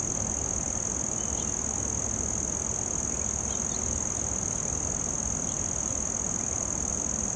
Morning ambient sounds recorded from atop bluff overlooking rapids in Meramec River.